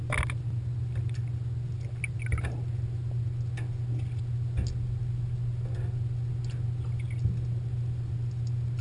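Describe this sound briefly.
Muffled underwater sound heard through a GoPro's waterproof housing.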